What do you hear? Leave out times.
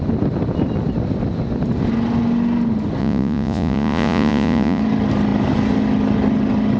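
1972 Ford Bronco's engine running hard off-road.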